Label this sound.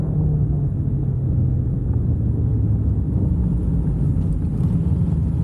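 motorcycle engine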